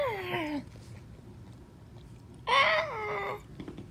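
A cat meowing twice: two drawn-out meows, each rising and then falling in pitch, the second coming about two and a half seconds after the first.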